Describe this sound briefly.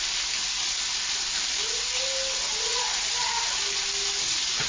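Dandelion leaves sizzling steadily in a frying pan in the hot fat of freshly fried lardons.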